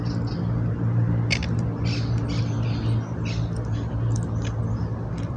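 Scattered short high chirps and pecking clicks from a flock of feral pigeons and monk parakeets feeding at close range, over a steady low hum.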